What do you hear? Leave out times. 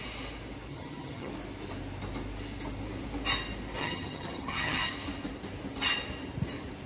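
Train wheels squealing against the rails as a train moves through.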